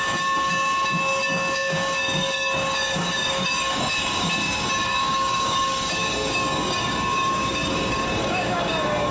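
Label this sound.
steam locomotive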